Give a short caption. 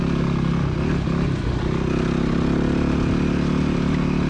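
Off-road vehicle engine running while riding along a dirt trail. Its pitch rises and falls with the throttle.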